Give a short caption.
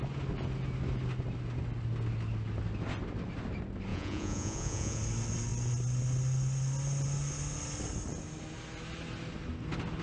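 A USRA Tuner race car's four-cylinder engine heard from inside the cockpit under racing load. The revs climb and hold along the straights and fall back when the driver lifts for the corners, several times over.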